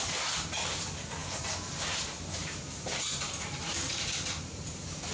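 Rustling and handling noises from a person moving about and adjusting clothing in a small room, in irregular short bursts, with a sharp click about four seconds in.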